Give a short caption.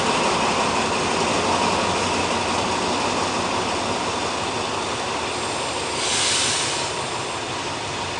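Passenger coaches of a departing diesel-hauled train rolling past on the rails, with the locomotive's diesel engine fading as it pulls away; the sound gradually gets quieter.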